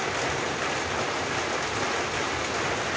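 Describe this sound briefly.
Steady rain falling, an even, unbroken hiss that holds the same level throughout.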